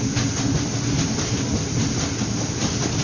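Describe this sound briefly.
A passenger train running along the track, heard from an open carriage window: a steady rumble of wheels on rail with irregular clicks and a few louder knocks.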